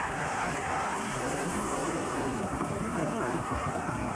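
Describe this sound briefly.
Steady road and engine noise from a vehicle travelling at speed, with wind buffeting the camcorder microphone.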